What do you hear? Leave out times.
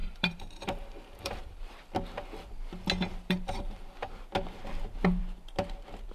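A steel-hooked Logox peavey biting into and levering a log, with irregular knocks, clinks and scrapes of metal on wood.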